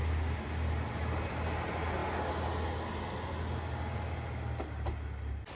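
JR Shikoku 1000-series diesel railcar pulling out of a station past the camera: a steady low engine drone over the running noise of the train. The sound drops away abruptly near the end.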